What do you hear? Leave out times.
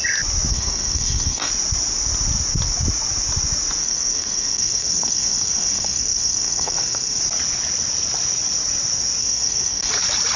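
Steady high-pitched drone of insects.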